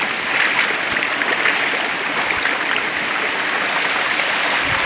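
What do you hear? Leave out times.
Small waterfall and stream rushing: a steady wash of water noise.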